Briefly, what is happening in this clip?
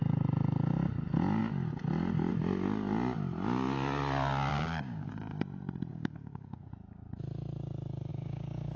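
KTM 250 SX-F single-cylinder four-stroke motocross engine with an Akrapovič exhaust, revving and pulling under throttle as the bike is ridden on dirt. The pitch climbs and drops with the throttle, and the sound breaks off abruptly a few times.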